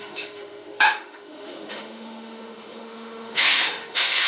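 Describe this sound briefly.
Irregular metal clanks and knocks, many with a short ring, as steel scaffolding and props are handled and climbed, over a steady low hum.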